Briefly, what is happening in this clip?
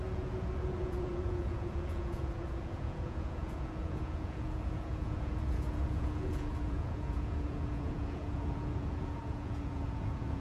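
Yurikamome rubber-tyred automated train heard from inside the car: a steady low running rumble, with the traction motor's whine falling slowly in pitch as the train decelerates.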